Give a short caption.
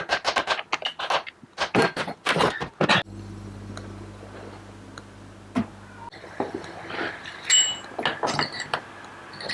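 Rapid metallic clicks, clinks and knocks of hand tools and engine parts being handled on a steel workbench during reassembly of a two-stroke kart engine.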